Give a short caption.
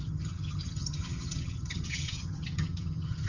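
Mandarin halves being squeezed by hand over a strainer, the juice dripping into a bowl: small, irregular wet clicks and splashes.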